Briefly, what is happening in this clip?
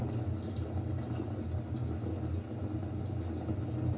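A fire burning: a steady low rush of flames with many scattered crackles and pops.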